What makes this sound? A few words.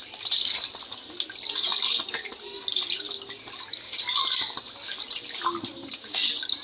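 bird splashing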